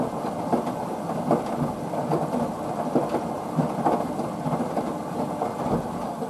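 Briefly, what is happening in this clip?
Hoover VisionDynamic front-loading washing machine on its rinse.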